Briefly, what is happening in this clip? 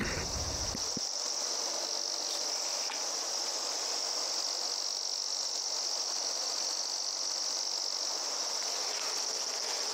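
Steady high-pitched chorus of summer insects, swelling and fading slowly.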